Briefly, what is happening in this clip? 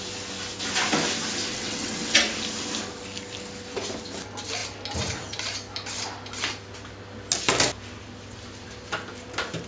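Metal clinks, knocks and light scrapes as a long steel skewer and knife are handled at a lamb kebab stack on its steel stand, over a steady low hum.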